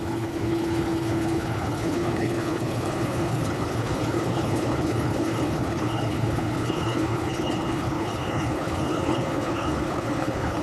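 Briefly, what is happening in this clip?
Claas Lexion 660 combine harvester running while harvesting: a steady engine and threshing drone with a constant hum.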